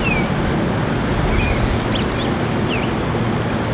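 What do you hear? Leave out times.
Birds chirping.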